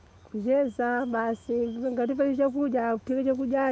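A woman speaking in a language other than English, in short phrases starting about half a second in, with faint steady insect chirping behind her.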